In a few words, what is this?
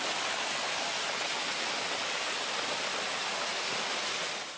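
stream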